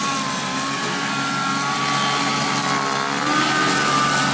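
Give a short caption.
Align T-Rex 700 radio-controlled helicopter in flight, its rotor and drivetrain whine rising and falling in pitch as it manoeuvres.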